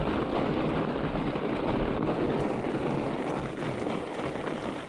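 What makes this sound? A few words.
bicycle tyres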